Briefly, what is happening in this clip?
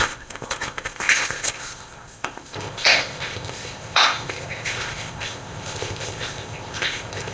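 Hand-handling noises: packaging torn and crinkled, with scattered clicks and knocks and a few louder thumps.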